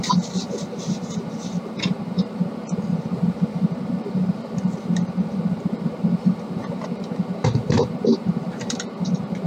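Small plastic clicks and scrapes from handling the housing of a Kyocera M5526 drum unit, with a few louder clicks about seven and a half seconds in.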